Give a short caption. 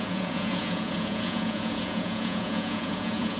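Beef entrecôte slices frying in oil in a nonstick frying pan over a raised flame: a steady sizzle with fine crackling.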